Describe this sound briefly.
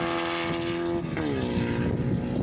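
Open-wheel race car engine on a lap.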